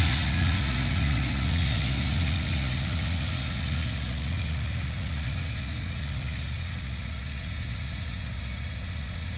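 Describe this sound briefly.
Kubota B2530 compact tractor's three-cylinder diesel engine running steadily while it drives a rear rotary tiller through the soil.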